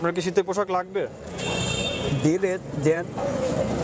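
A voice speaking in two short bursts over a steady bed of road traffic noise, with a brief thin high-pitched tone between them.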